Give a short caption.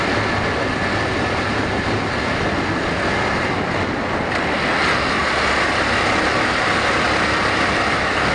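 Motor vehicle running steadily at road speed, its engine drone mixed with road and wind noise heard from a camera mounted on the vehicle.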